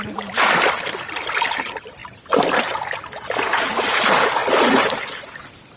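Pond water splashing and sloshing as a man wades through it, swinging and plunging a bamboo bell-shaped fish trap. It comes in two long bouts, the second starting about two and a half seconds in, and fades near the end.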